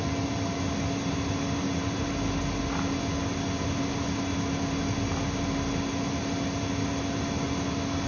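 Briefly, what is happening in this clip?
A C-17 Globemaster III's jet engines running on the ground, heard from inside its open cargo hold as a steady rushing noise with a constant hum.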